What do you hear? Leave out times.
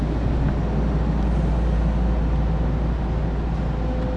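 Volvo 22-tonne excavator's diesel engine running steadily under working load with a low rumble, a faint steady whine riding over it.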